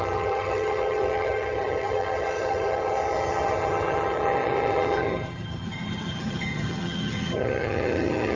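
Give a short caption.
Norfolk Southern freight train passing close by: a low diesel rumble as the locomotives approach.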